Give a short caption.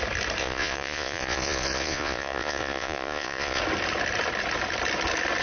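Toy RC car's small electric motor and gearbox whirring steadily as it is driven.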